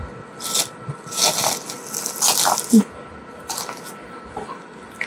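Several short crunching, rustling noises, the loudest a sharp one about two and a half seconds in, over a faint steady high tone.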